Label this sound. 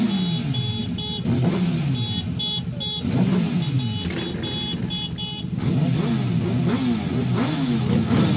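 motorcycle engine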